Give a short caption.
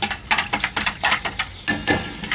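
Wire balloon whisk beating a soapy liquid in a stainless steel mixing bowl.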